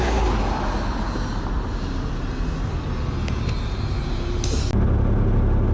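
A city bus running, heard as a steady low engine rumble, with a short hiss of air about three-quarters of the way through. After the hiss the rumble grows louder.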